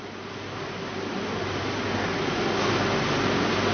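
Steady hiss of background room noise with a faint low hum, growing gradually louder.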